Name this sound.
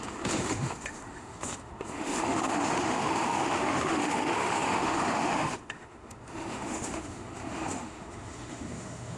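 electric motor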